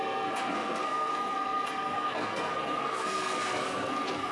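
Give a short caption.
JR Kyushu 817-series electric train running, heard inside the cab: a steady high-pitched squeal from the wheels on curving track, with scattered clicks from the rail joints.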